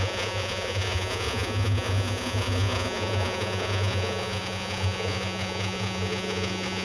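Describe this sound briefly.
Wood-Mizer LT40 portable band sawmill running: a steady engine drone with the whir of the spinning band blade as the saw head travels along the log.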